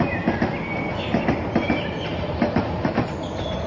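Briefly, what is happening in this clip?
Large-scale model train.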